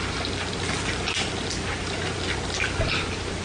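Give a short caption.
Close-miked eating sounds of fried chicken.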